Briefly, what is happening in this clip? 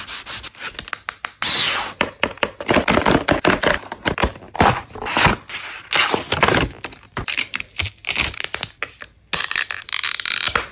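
Close-miked crackling, scraping and tapping as a new phone's packaging and accessories are handled.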